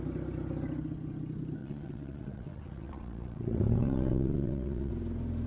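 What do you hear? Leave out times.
Lexus LX450's straight-six engine idling.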